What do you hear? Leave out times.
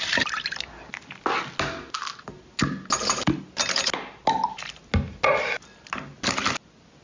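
Close-up kitchen prep sounds: a knife cutting and tapping on a wooden cutting board.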